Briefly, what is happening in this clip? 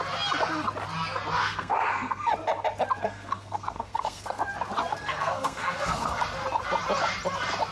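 A flock of chickens clucking, with many short calls overlapping.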